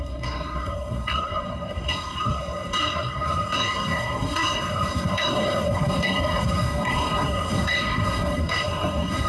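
A steam locomotive's bell ringing steadily, struck a little faster than once a second, as 1910 2-6-0 Mogul steam locomotive No. 89 rolls slowly past, with the rumble of the engine moving beneath it.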